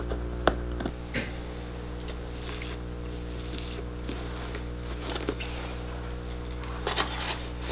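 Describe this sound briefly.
Sparse small clicks and taps from hand tools working the welt of a boot, over a steady low hum.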